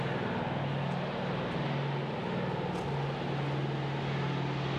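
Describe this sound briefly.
A four-engine World War II propeller bomber flying low overhead, its piston engines giving a loud, steady, deep drone.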